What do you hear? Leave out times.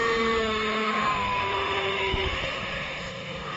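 Engine of a 1/4-scale Jettec aluminium RC jet boat, a small two-stroke with a tuned pipe, running on the water. Its pitch rises and falls as the throttle is worked, with a couple of quick drops and recoveries in revs, and it swells and fades in loudness.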